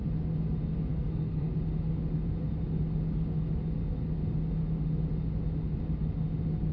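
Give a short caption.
Steady cabin drone of an Airbus A320 taxiing with its jet engines at low thrust: a constant low hum over a rumble that neither rises nor falls.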